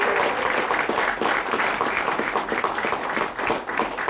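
Applause: many hands clapping, a fast, steady patter of sharp claps.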